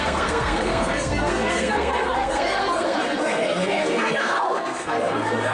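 Overlapping chatter of several voices talking at once.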